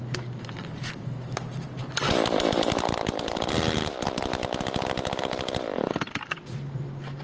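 Echo SRM-225 string trimmer's small two-stroke engine idling, revved up hard for about three and a half seconds starting about two seconds in, then dropping back to idle.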